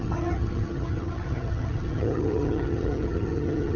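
A horn sounding a steady two-note chord, held for about three seconds starting about halfway in, over a constant low vehicle rumble.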